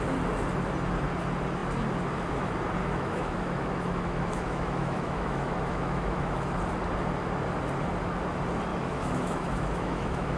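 Steady city background noise: a constant wash of distant traffic with a low, unchanging hum underneath.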